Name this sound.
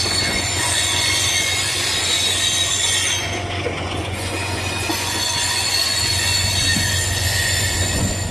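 freight train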